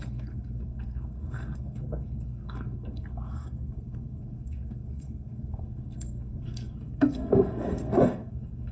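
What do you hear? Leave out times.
Close-up crunchy chewing of Whoppers malted milk balls eaten from a bowl of milk with a spoon. Short scattered crunches over a steady low hum.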